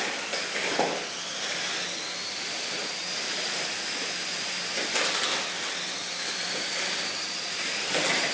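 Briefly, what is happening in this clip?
Small electric motors of Lego combat robots whining, the pitch rising and levelling off as a spinner weapon spins up, again and again, with clusters of sharp plastic knocks and clatter from hits and the robots driving on the cardboard arena.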